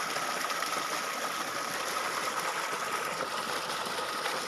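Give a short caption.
Small waterfall pouring down a rock face into a pool: a steady, loud rush of falling and splashing water.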